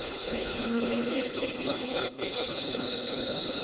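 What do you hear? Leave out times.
Small turbine engine of a large radio-controlled scale model jet, an L-39 Albatros, spooling up, its high whine climbing steadily in pitch.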